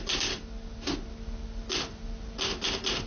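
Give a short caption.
Typing on a portable typewriter.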